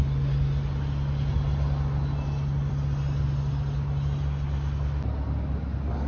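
A steady low hum with an even rumble beneath it, cut off abruptly about five seconds in.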